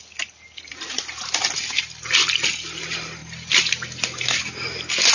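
Rustling and crackling of dry leaves and undergrowth as someone pushes through and treads on it, in irregular short strokes, with the loudest crackles near the end.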